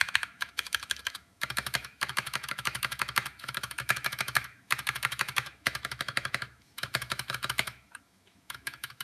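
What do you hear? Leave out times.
Keys of a KBD75 mechanical keyboard with Gateron brown switches, mainly the spacebar, being pressed rapidly and over and over in runs of clicks with short pauses between them. The stabilizers have been lubed with grease to quiet their rattle.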